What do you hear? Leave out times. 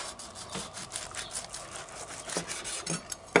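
Santoku knife slicing grilled wagyu flank steak on a wooden cutting board: a run of light clicks and scrapes as the blade saws through the meat and meets the board.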